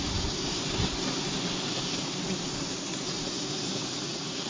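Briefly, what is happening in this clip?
Steady background hiss.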